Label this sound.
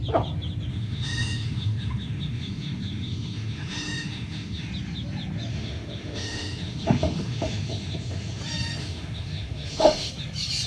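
chicken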